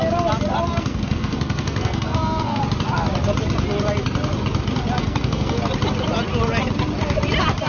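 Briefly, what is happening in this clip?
Small 7 hp racing-boat engines running steadily at idle, a continuous low drone with a rapid fine pulse.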